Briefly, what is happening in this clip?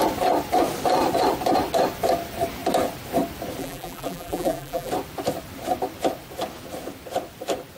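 A hex nut spun by hand along the freshly cut 7/16-20 thread of a steel push rod held in a stopped lathe chuck, to check the thread.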